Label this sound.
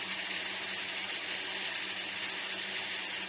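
blender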